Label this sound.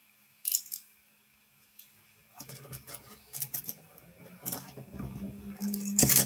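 handling noise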